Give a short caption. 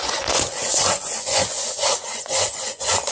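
A hand saw cutting through a fallen tree trunk, with steady back-and-forth strokes of the blade rasping in the wood.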